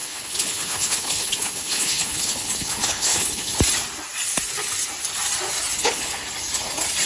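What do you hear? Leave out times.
Workshop noise at a silicone compression-molding press: a steady hiss with a few sharp knocks.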